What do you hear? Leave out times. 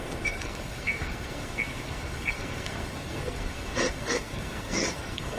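A series of heavy breaths through a gas mask as the wearer pulls it off his face.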